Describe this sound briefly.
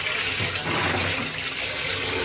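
Kitchen tap running into a steel bowl of fish pieces in a stainless steel sink, splashing as hands rinse the fish under the stream.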